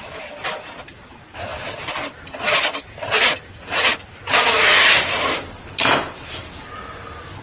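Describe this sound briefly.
Hand-working thin wood veneer on a bench: a series of short scraping swipes of a knife drawn through the veneer and tearing of painter's tape, with scattered sharp clicks as small tools are handled and set down.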